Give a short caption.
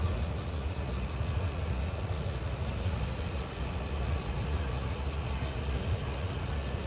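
Steady low rumble of a running vehicle, even throughout with no revs or changes.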